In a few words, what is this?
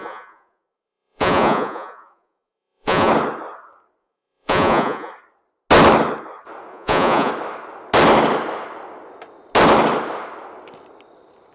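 pistol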